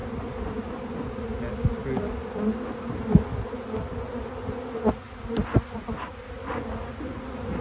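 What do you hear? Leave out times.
Honeybees buzzing in a steady hum around an opened hive.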